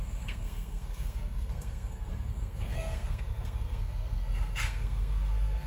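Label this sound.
truck engine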